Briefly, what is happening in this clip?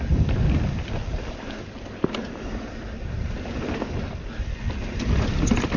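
Riding a titanium mountain bike on a dirt and rock trail: wind buffeting the camera microphone over the rumble of the tyres, with scattered knocks and rattles from the bike.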